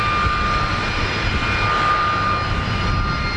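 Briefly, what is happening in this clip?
Military jet engines running at low, taxiing power: a steady deep rumble under a high whine that rises slowly in pitch.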